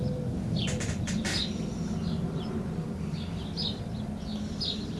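Birds chirping: short high chirps repeating every half second or so over a steady low rumble, with a few sharp clicks about a second in.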